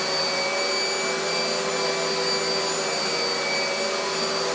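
12-amp upright bagless vacuum cleaner running at full speed, a steady motor whine with several high tones over a rushing of air. It is powered from a 12-volt battery through a 2000-watt power inverter.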